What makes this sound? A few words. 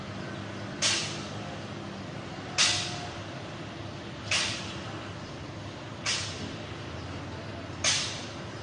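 train horn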